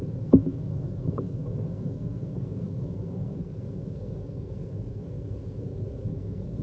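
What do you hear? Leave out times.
Muffled, steady low rumble with a faint hum, heard underwater beside a manual pool vacuum head and its suction hose.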